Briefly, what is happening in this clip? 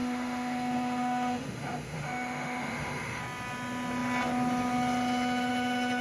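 PwnCNC 2.2 kW spindle on a CNC router whining steadily as its bit cuts a groove in a wooden board.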